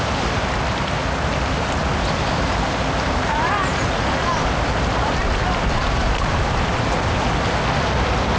20211013 RiuBesòsCanZam Traffic Nature Humans Water Complex Chaotic
Urban Ambience Recording at Besòs River by the riverbank, opposite Can Zam, Barcelona, October 2021. Using a Zoom H-1 Recorder.
Traffic, Nature, Humans, Complex, Water, Chaotic